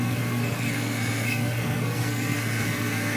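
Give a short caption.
A small electric motor, such as a power tool's, running steadily with a constant hum.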